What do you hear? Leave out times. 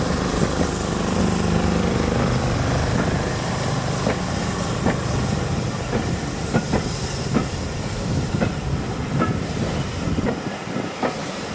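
BR Standard Class 4 2-6-4 tank engine 80078 crawling past with steam hissing.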